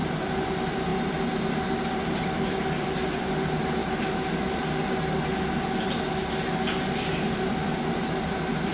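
Steady rush of water running through a hose into a tall film developing tank, under a low, even hum, with a few faint light clicks.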